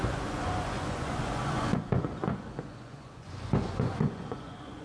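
Aerial firework shells bursting with sharp bangs: three in quick succession about two seconds in, then three more about a second and a half later, over a low background hum.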